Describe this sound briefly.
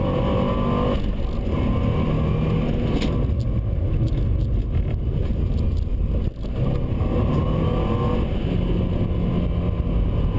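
Subaru Forester 2.5XT's turbocharged flat-four heard from inside the cabin, running hard under acceleration. The engine note repeatedly rises in pitch, broken by short dips where the revs fall, as at gear changes or lifting off for corners.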